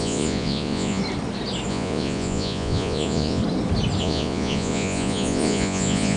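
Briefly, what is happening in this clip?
Small birds chirping in quick, repeated short calls over a steady low outdoor rumble.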